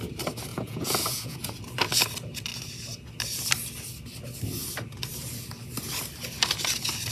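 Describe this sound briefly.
Origami paper rustling and crinkling as hands fold it and press the creases, in scattered short crackles and rubs.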